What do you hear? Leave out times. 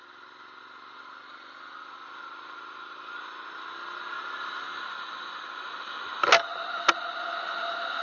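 Motorcycle speeding up, its engine note rising slowly while wind noise grows steadily louder.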